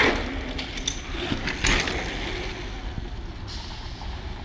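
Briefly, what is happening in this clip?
Bicycles riding over a paving-stone curb step.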